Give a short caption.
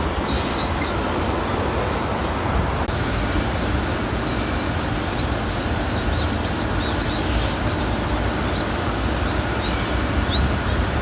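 Steady outdoor background rumble with a faint steady whine above it and scattered short, high chirps.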